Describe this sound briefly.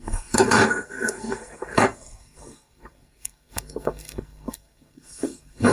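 Handling noise from a circuit board being moved, turned over and set down on a wooden table, with a coil of solder wire rattling in the hand.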